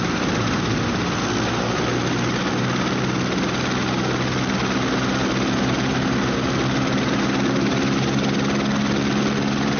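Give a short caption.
Light helicopter running on the ground, with steady low rotor and engine tones and a thin high whine.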